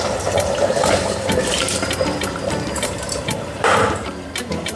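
Soaked rice and its water poured from a bowl into boiling liquid in an aluminium pressure cooker: liquid pouring and bubbling, with one sudden loud splash about three and a half seconds in as the bulk of the rice slides in.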